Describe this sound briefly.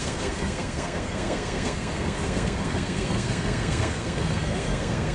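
Freight cars rolling past close by: a steady rumble and hiss of wheels on rail with clickety-clack over the rail joints.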